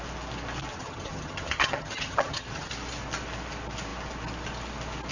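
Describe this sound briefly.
Egg frying in a hot pan: a steady sizzle with irregular crackles and pops.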